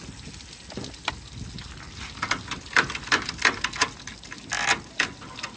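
Water trickling and splashing, with irregular sharp drips and taps that come more often in the second half.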